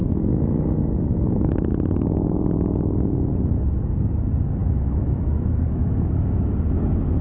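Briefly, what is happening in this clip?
Harley-Davidson Road King's V-twin engine running under way, over a steady low wind rumble, its pitch dropping and climbing again several times as the bike slows and pulls away.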